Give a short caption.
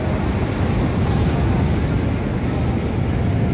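Surf washing on a beach with wind on the microphone, a steady noise.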